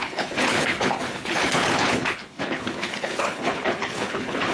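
Irregular rustling and clattering as items are rummaged through and pulled out, in short noisy bursts.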